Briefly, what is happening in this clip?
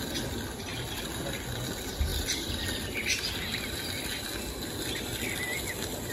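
Small birds chirping in short, scattered calls over steady low outdoor background noise.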